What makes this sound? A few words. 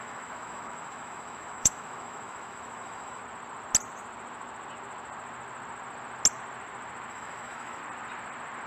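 cardinal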